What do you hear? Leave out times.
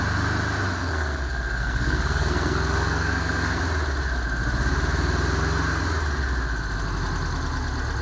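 1959 Volkswagen Type 2 split-window bus's air-cooled flat-four engine idling steadily.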